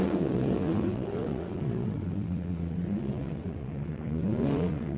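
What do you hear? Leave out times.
Several race car engines revving and passing, their pitch rising and falling as they go around the track.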